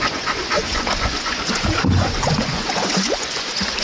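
A dog whimpering in a few short whines, one rising in pitch about three seconds in, over the steady hiss of heavy rain falling on the lake and canoe.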